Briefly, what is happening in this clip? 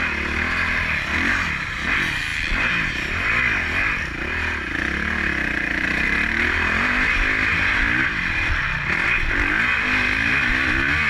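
Honda CRF four-stroke motocross bike engine, heard from on the bike, revving up and falling back over and over as the rider accelerates, shifts and brakes along the dirt track.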